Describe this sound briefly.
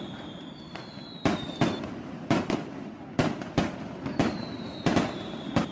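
Fireworks display: a rapid, continuous barrage of aerial shell launches and sharp bursts.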